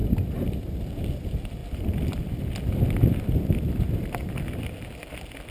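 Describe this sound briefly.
Mountain bike rolling over a rough dirt trail: wind buffeting the action camera's microphone as a gusting rumble, with scattered clicks and rattles from the bike over the bumps.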